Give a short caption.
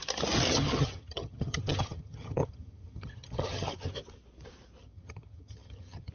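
Handling noise of a phone camera being moved and set down on a kitchen counter.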